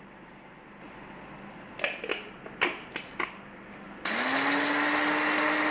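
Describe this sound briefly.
Electric spice chopper grinding whole dry spices to powder.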